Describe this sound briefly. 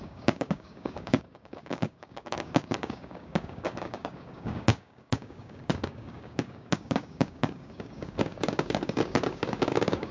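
Fireworks display: a long run of sharp bangs from shells bursting, irregularly spaced, sometimes several in quick succession.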